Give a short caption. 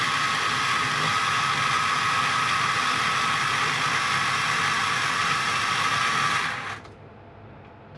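Small electric food chopper blending banana with Yakult: its motor runs with a steady, high whirring whine.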